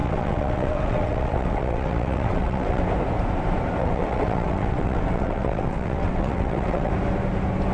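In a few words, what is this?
train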